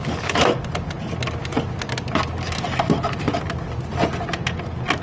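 Hands handling a hard plastic flashlight housing: scattered light clicks and taps of plastic, with a couple of sharper knocks.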